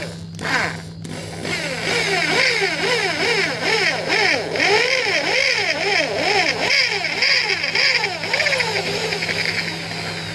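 Electric drill spinning a 4.97 mm reamer through a new valve guide in a motorcycle cylinder head. After a couple of short blips, the motor's whine rises and falls over and over as the trigger is feathered, over a hiss of the reamer cutting metal.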